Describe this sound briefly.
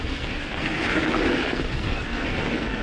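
Mountain bike riding down a frozen trail, heard up close from a chest-mounted action camera: steady tyre noise on the dirt, with wind on the microphone and frequent small clatters and knocks from the bike over bumps.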